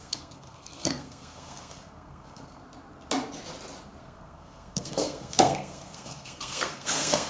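Box cutter slitting the packing tape on a cardboard shipping case, heard as a few short scraping rips. Near the end comes a longer rip as the cardboard side of the case is pulled open.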